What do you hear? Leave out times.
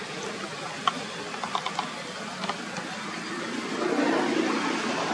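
Steady outdoor background hiss.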